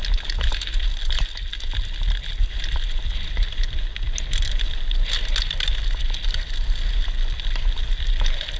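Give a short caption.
Mountain bike riding fast over a gravel dirt track: tyres crunching on loose stones, with scattered clicks and rattles from the bike over bumps. Wind buffets the bike-mounted camera's microphone as a heavy low rumble.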